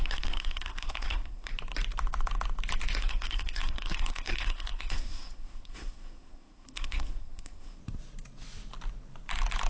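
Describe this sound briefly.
Continuous fast typing on a KBD75 v3.1 custom mechanical keyboard fitted with lubed Gateron X linear switches, a polycarbonate plate, greased stabilisers and PBT keycaps: a dense run of keystroke clicks.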